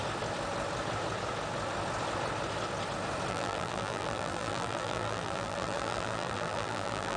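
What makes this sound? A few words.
truck engine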